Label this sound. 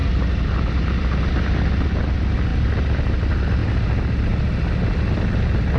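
motorcycle engine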